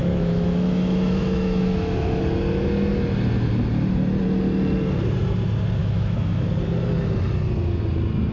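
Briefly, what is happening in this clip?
Sport motorcycle engines revving up and easing off again and again.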